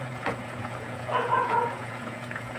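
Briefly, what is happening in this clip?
A ladle scooping vegetable soup from a metal pot into a bowl.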